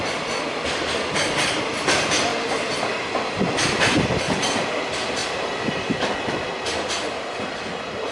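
Freight train of container flatcars passing, its wheels clicking over the rail joints in a steady run of clacks, the sound easing off a little near the end as the last wagons go by.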